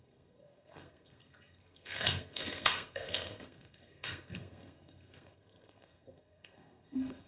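Crunching and slurping of crisp golgappas (pani puri) filled with spiced water being eaten, loudest in a cluster about one and a half to three and a half seconds in, with single crunches a little later.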